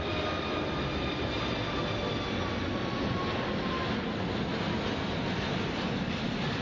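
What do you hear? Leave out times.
Airbus A380 taking off and climbing past, its four jet engines at take-off thrust.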